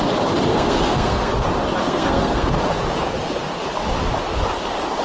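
Small waves breaking and washing up over a beach of rounded cobbles, with wind buffeting the microphone.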